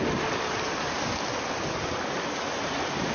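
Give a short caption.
Steady, even hiss of wind over open water.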